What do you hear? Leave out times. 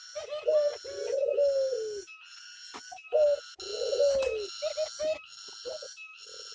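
Ringneck doves cooing.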